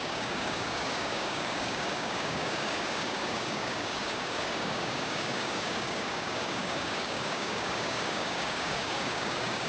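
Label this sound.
floodwater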